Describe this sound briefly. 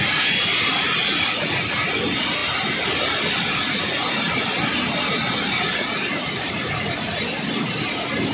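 Steady rumble and constant hiss of heavy industrial machinery at an iron ore pellet plant, with no breaks or distinct impacts.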